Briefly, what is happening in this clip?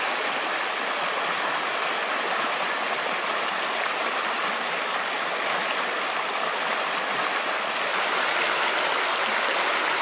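Forest river rushing steadily over rocks.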